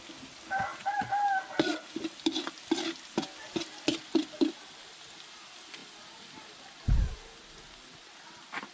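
A metal spatula scraping and knocking around the inside of a large wok over a steady sizzle of chili paste frying in oil, with a quick run of scrapes from about one and a half to four and a half seconds in. A single low thump comes near the end.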